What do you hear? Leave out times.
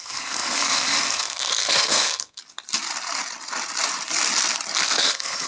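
Clear plastic saree covers crinkling and rustling as packed sarees are handled and dropped onto a pile.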